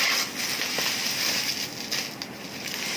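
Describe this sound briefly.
Bubble wrap and packing tape on a cardboard box being handled and picked at: irregular crinkling with many sharp crackles.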